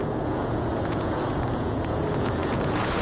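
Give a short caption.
A pack of dirt late model race cars running under power, their V8 engines making a loud, continuous wash of engine noise that swells several times.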